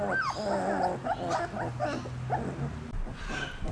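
Three-week-old German wirehaired pointer puppies whimpering and yipping in short, high squeals that rise and fall. The calls come thick and fast at first and thin out after about a second and a half.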